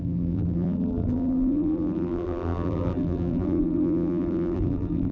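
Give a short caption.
Car engine under hard acceleration from a standstill, heard from inside the cabin.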